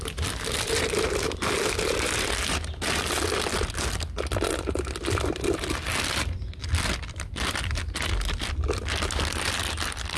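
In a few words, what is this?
plastic bag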